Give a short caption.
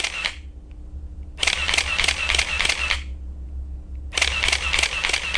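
SLR camera shutter firing in continuous bursts.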